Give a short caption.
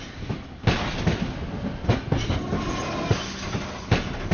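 A train running with its wheels clattering over the rail joints. It sounds two long chord-like warning blasts.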